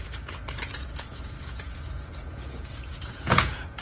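Paper receipt envelope and card being handled: a few quick rustles and light taps in the first second or so, then quieter handling, with a brief louder rustle near the end.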